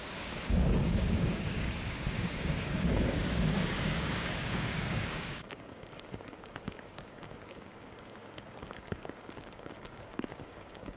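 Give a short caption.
Splashing and spray of vehicles driving through flash-flood water across a road, with rain throughout.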